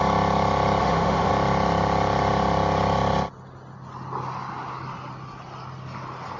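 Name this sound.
outboard motor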